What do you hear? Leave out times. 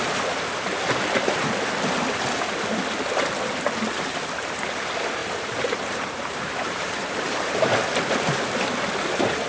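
Small ocean waves lapping and washing at the shoreline: a steady wash of water broken by a few irregular, louder splashes.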